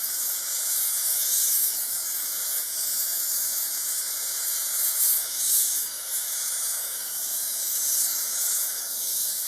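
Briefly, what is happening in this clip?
Oxy-fuel torch flame hissing steadily as it heats brass parts.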